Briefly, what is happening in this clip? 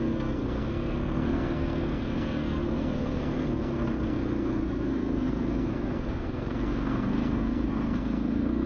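Vehicle engine running steadily at low speed, its pitch wavering up and down with the throttle, over a low rumble.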